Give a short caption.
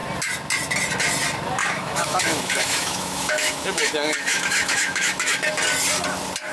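Metal ladle and spatula scraping and clanking against a wok as char kway teow (flat rice noodles) is stir-fried, with the noodles sizzling in the hot wok.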